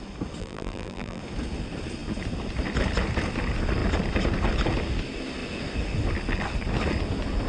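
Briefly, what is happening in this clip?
Wind rushing over a handlebar-mounted action camera as a mountain bike rides a dirt singletrack, with the bike rattling over bumps.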